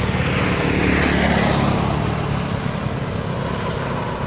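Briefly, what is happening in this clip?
Road traffic.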